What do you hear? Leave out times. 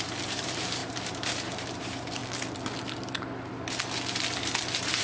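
Clear plastic packaging crinkling and crackling as a bag of diamond painting drills is handled and worked open.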